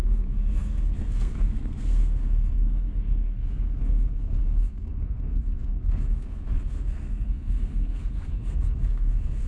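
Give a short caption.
Car cabin noise while driving on a wet road: a steady low rumble of engine and tyres, with faint scattered ticks above it.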